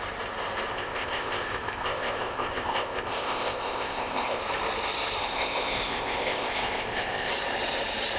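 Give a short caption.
A 2-6-2T steam tank locomotive, Quincy Railroad #2, working toward the listener with its exhaust and running gear growing steadily louder as it approaches.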